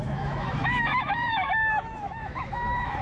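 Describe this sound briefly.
Many roosters crowing over one another, one call starting as another ends, with no break.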